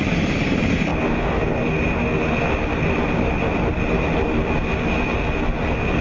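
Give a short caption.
A steady mechanical drone like an engine running, with a high whine over it.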